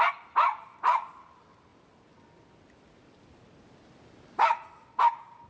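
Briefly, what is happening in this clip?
Schipperke barking.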